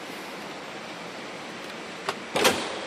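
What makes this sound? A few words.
car door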